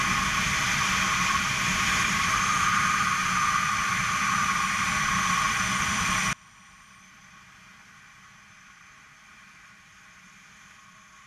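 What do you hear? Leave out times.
Loud steady rush of wind over a helmet camera during a wingsuit flight.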